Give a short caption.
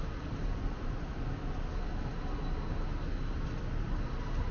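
MetroLink light-rail car running along the track, heard from inside the car as a steady low rumble.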